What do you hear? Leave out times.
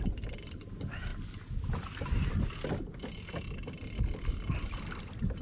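Fishing reel being cranked against a hooked fish, its gears whirring and clicking, over wind buffeting the microphone and water against a kayak's hull.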